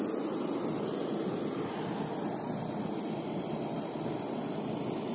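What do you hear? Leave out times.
Fendt tractor's diesel engine running steadily as the snow-chained tractor manoeuvres slowly.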